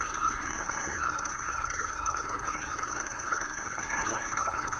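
Steady insect chorus at two pitches, with a few short rising bird chirps and a single sharp click about four and a half seconds in.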